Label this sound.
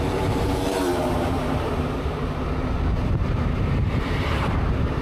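motor scooter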